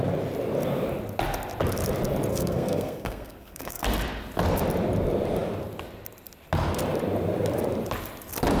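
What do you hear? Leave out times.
Skateboard on a wooden mini ramp: again and again a sharp clack or thud as the board pops, strikes the metal coping or lands.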